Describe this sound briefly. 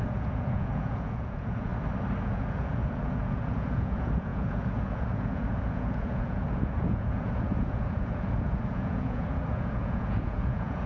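Diesel engine of a push boat running steadily as it pushes barges upriver, a continuous low drone with a few faint steady tones above it.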